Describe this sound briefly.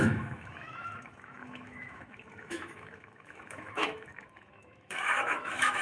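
Steel cookware clattering.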